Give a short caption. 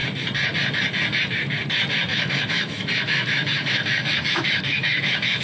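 Spirit box scanning through radio stations: a rapid, even chopping rasp of static that runs without a break.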